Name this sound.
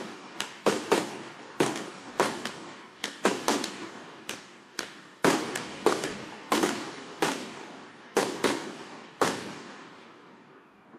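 fireworks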